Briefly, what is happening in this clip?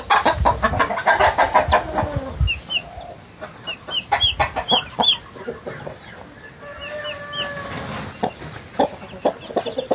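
Mother hen clucking in short repeated calls among her chicks.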